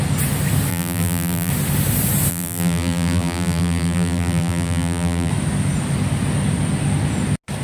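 Steady rushing of river water, with a brief hiss surge in the first few seconds; the sound cuts out for an instant near the end.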